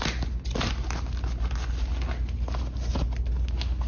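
Plastic and foam packing wrap crinkling and tearing, with snips of scissors, as a wrapped item is cut open. Irregular crackles and clicks, the sharpest about a quarter second in.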